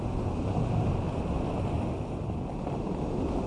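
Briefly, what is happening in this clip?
Wind buffeting the microphone of a snowboarder's body-mounted camera, mixed with the rush and scrape of the board sliding over packed snow during a steady descent.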